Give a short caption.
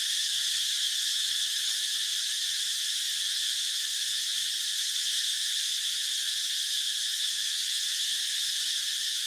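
Steady insect chorus, a continuous high-pitched buzz that holds the same level throughout.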